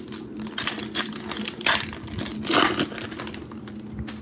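Foil wrapper of a Panini Prizm baseball card pack being torn open and crinkled by hand. It makes a run of crackles and rustles, loudest about two and three seconds in, then fainter.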